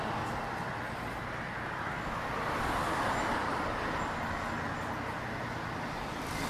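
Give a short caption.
Road traffic on a multi-lane city street: cars passing one after another over a steady traffic hum.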